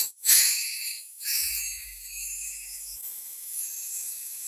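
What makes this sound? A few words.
spray paint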